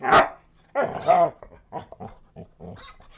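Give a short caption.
English Springer Spaniel barking and growling in play, 'talking back' to a plush hand puppet.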